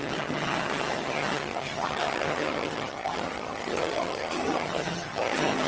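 Water flowing and splashing steadily, a continuous rushing noise that rises and falls unevenly.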